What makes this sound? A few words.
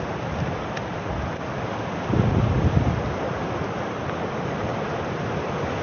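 ocean waves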